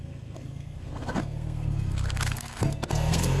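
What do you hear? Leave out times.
A car tyre rolling onto plastic food packaging, yoghurt pots among it, crushing each one with crackling and crunching cracks in several separate bursts, over the steady low rumble of the car.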